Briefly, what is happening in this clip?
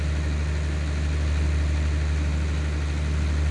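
Diesel engines of a stationary passenger train idling: a steady low hum that swells gently up and down.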